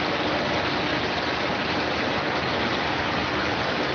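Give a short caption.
Chicken pieces sizzling steadily in hot oil in a frying pan as their liquid cooks off.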